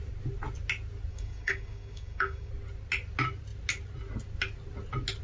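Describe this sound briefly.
Silicone spatula stirring a runny slime mixture in a glass baking dish: irregular light clicks and ticks as it scrapes and taps the glass.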